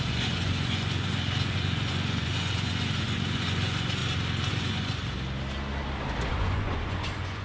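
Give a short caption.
Rail web grinder running steadily: its small petrol engine drives a grinding wheel against the steel rail web, cleaning it for flash-butt welding.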